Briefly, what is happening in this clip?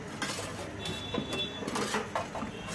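Metal spatula scraping and knocking against an oven's wire grill rack as sandwiches are slid onto it: a string of sharp metallic clatters and scrapes, a few with a brief ring.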